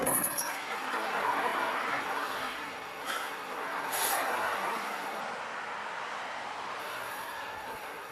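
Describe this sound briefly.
Wind buffeting the microphone of a bicycle-mounted camera while riding alongside car traffic.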